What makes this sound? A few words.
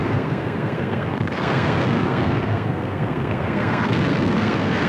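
explosions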